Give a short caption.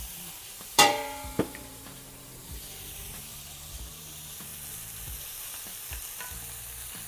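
Mushrooms, garlic and balsamic vinegar sizzling in a hot nonstick frying pan while a wooden spoon stirs them.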